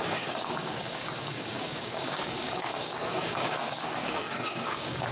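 Sugar syrup boiling hard in a steel pot, hissing and bubbling, with a metal spoon stirring through it and a few clinks against the pot. The syrup is being cooked only to a thin, gulab-jamun-style consistency.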